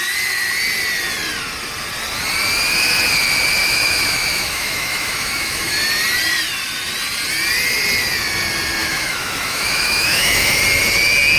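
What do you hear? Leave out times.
Darwin FPV CineAPE 25 cinewhoop's brushless motors and 63 mm ducted propellers whining. The pitch rises and falls again and again with throttle.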